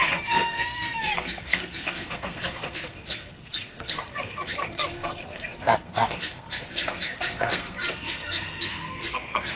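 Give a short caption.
Farmyard poultry calling: rapid short clucks go on throughout.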